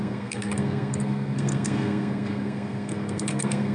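Computer keyboard keys tapped in short irregular runs as a short shell command is typed, over a faint steady low hum.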